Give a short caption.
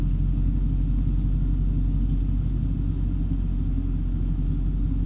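Steady low hum of a parked car idling, heard from inside the cabin.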